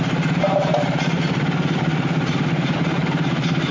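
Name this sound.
engine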